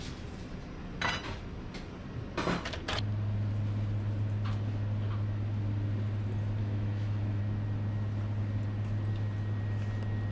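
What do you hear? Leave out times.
A few knocks and taps of a knife on a plastic cutting board.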